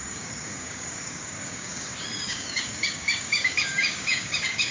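A bird calling: a short gliding call about two seconds in, then a quick run of sharp repeated notes, about four a second, over a steady outdoor hiss.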